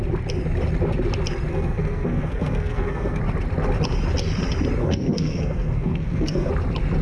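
Laser 2 sailing dinghy moving fast through choppy water: a steady rush of water along the hull under heavy wind buffeting on the microphone, with short sharp splashes and taps every second or so.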